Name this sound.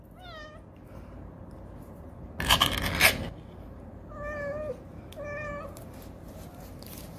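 cat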